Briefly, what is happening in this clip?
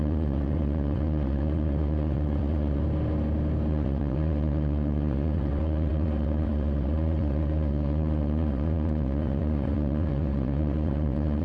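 Piper PA-28 light aircraft's single piston engine and propeller droning steadily in cruise, heard inside the cockpit.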